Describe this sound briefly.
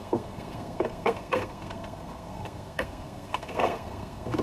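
Irregular metal clicks and taps of a screwdriver working at the butterfly screws inside an aluminium Subaru TGV housing.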